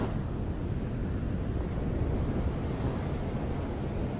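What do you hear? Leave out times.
Heavy ocean surf breaking and washing up onto a sandy beach in rough seas: a dense, continuous rush of whitewater.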